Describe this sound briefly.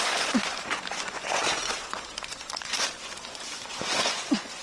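Dry banana leaves crinkling and crackling as a banana bunch is handled and its hands of fruit are broken off the stalk, with sharp snaps and a few short squeaks.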